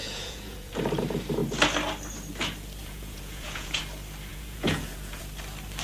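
A cabinet door being opened: a short clatter of clicks and knocks about half a second in, then a few single knocks.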